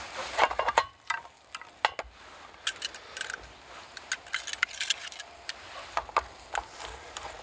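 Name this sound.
frying food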